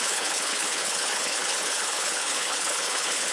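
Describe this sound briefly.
A 1K62 screw-cutting lathe running steadily at high spindle speed, a continuous mechanical hum and rattle of the headstock drive, while a nut in the chuck is threaded with a tap pressed in by the tailstock centre.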